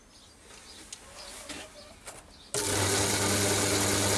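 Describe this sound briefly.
Belt-driven Chinese mini lathe running steadily, its motor and V-belt drive giving a hum with a few steady tones.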